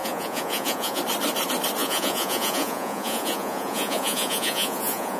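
Leatherman Wave multi-tool blade sawing into a tree branch in quick short strokes, about six a second. The strokes come in runs, with short breaks near the middle.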